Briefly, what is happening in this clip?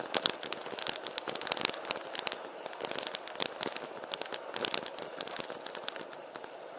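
Road bike rolling downhill on asphalt: steady tyre noise with frequent sharp clicks and rattles from the bike over bumps in the road.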